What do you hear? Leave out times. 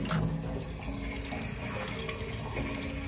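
A diesel engine running steadily.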